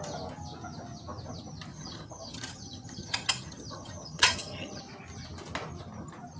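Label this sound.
ring light stand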